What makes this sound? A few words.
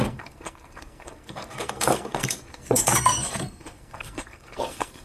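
paper napkin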